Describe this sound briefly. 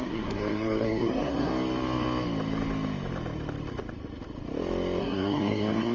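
Yamaha YZ dirt bike engine under riding load.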